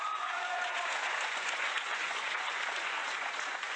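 Crowd applauding: dense, steady clapping that has swelled in just before and holds at full level.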